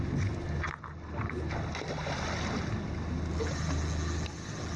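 River current rushing and lapping against the side of a boat, over a steady low hum, with a few short sharp knocks about one and two seconds in.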